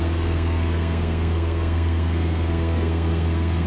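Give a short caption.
Cessna 172's piston engine and propeller running steadily at climb power just after takeoff, a loud, even low drone heard from inside the cabin.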